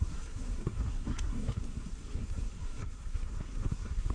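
Mountain bike being ridden over a rough dirt trail, the frame and parts rattling with many small knocks and clicks, under a heavy rumble of wind buffeting the microphone.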